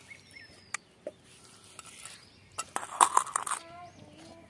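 A hen clucking in a rural yard, with small birds chirping and a few sharp clicks. The loudest burst of short sharp sounds comes about three seconds in.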